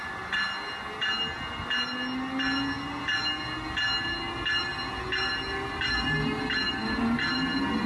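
Amtrak ACS-64 electric locomotive moving slowly with its bell ringing steadily, about one and a half strikes a second, over a whine from the locomotive that rises in pitch as it gathers speed.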